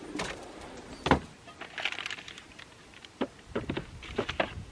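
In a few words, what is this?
packing gear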